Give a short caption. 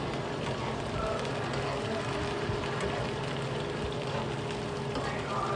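Sliced onion, peppers, okra and carrots sizzling steadily in oil in a frying pan.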